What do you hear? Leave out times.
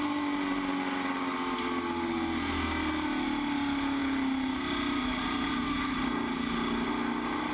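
Ford XE Falcon race car's engine running hard at racing speed, heard from inside the stripped-out cockpit.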